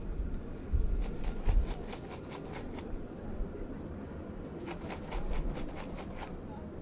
Jerusalem, Israel - Money box of beggar
Female beggar shakes her coins' box at Mahane Yehuda central market next to Jaffa street where the light train appears every few minutes.